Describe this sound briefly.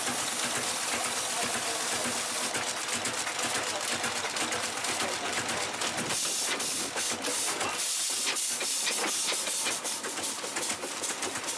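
Steam roller running as it is driven along: the steady hiss of steam mixed with a fast, uneven clatter of clicks and knocks from its moving engine and gearing, with louder bursts of steam hiss now and then.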